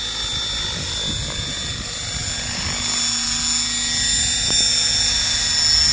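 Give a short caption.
Electric Compass 7HV 700-size RC helicopter with a Scorpion motor flying.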